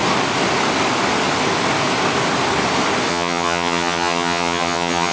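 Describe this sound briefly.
Small waterfall tumbling over stepped rock ledges into a pool: a steady, loud rush of falling water.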